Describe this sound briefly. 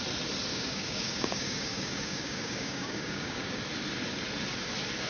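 Medical helicopter running on the ground, a steady even rush of turbine and rotor noise.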